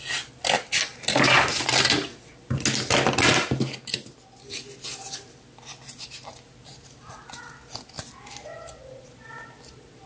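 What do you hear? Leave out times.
Scissors cutting cardboard in short snips.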